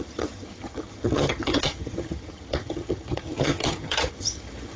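Wooden engine-compartment panel being unlatched by its brass flush pulls and lifted away: a scatter of light clicks and knocks of wood and hardware, about a dozen over a few seconds, in clusters.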